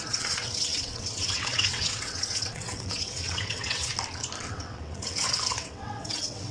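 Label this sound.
pouring water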